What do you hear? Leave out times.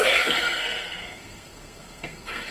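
A woman burping several times in a row, each starting suddenly and fading out.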